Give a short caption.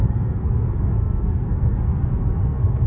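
Steady low rumble of engine and road noise heard from inside a moving car.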